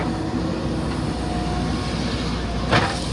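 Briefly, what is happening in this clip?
JCB 3DX backhoe loader's diesel engine running steadily as the backhoe digs a trench.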